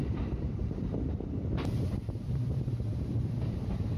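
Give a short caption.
Kintetsu express train running, its wheels clicking and clattering over the rail joints, heard through an open window.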